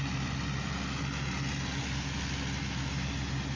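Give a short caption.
Massey Ferguson MF 186 combine harvester running steadily while threshing wheat, a constant low engine hum.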